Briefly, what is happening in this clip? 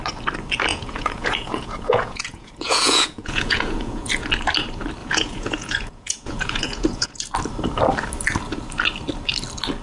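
Close-miked eating of Korean street food.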